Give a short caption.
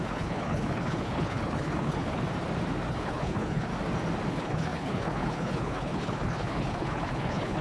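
Steady vehicle noise: an even rush with a low hum underneath, unchanging throughout.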